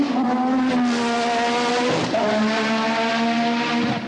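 Ford-Cosworth 1.5-litre twin-turbo V6 Formula One engine running hard at high revs, a steady high engine note that breaks off briefly about halfway and again near the end.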